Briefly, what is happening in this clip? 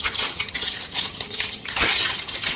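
Crinkling of an Upper Deck hockey card pack's foil wrapper as it is torn open, among the flick and shuffle of trading cards being handled.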